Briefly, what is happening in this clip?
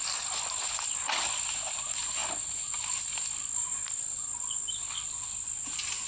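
Insects trilling in one steady high tone, over light rustling of leaves and stems.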